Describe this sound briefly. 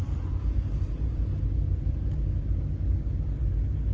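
Steady low rumble of a moving car heard from inside the cabin: engine and road noise.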